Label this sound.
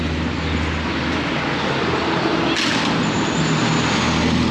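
street traffic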